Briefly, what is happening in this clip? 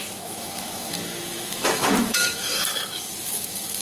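An egg omelette sizzling in oil in a wok while a metal spatula scrapes and knocks against the pan, with sharp clicks scattered throughout.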